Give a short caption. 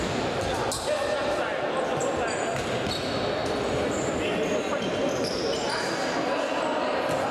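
Futsal match in a large, echoing sports hall: players' shouts and calls over the thuds of the ball on the hard hall floor.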